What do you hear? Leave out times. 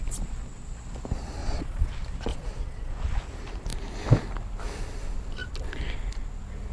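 Hand-drying a wet car with microfiber drying towels: scattered soft knocks, scuffs and footsteps as the towels are worked over the panels and spoiler, over a faint steady high-pitched tone.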